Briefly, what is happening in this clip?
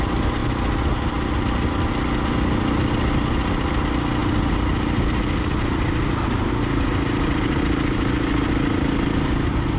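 Husqvarna dirt bike's engine running under way at a steady cruise, its note rising and falling slightly with the throttle, over a constant rush of wind noise.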